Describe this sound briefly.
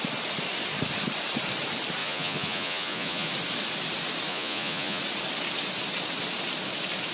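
Heavy rain pouring steadily onto a flooded asphalt parking lot, a dense even hiss.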